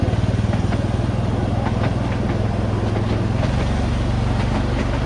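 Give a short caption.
Miniature railway locomotive's engine running steadily as the train rides along, with occasional clicks from the wheels on the track.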